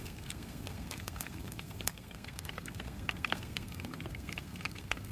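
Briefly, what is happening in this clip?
Cardboard boxes burning in a metal burn bin, the fire crackling with sharp snaps over a steady low rush.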